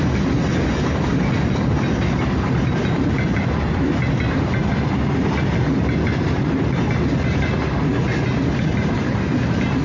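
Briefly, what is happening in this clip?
Open-top freight gondola wagons rolling past, their steel wheels running on the rails with a steady, low rolling noise.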